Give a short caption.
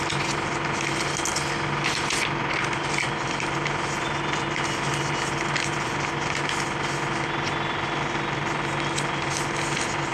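A sheet of paper crackling and rustling as it is handled and creased into a paper airplane, in short scattered clicks, over a steady low hum.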